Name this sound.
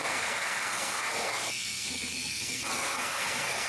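airbrush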